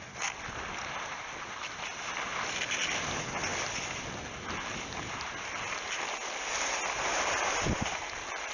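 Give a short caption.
Skis hissing over wet snow at speed, mixed with wind rushing on the microphone, swelling and easing with each turn.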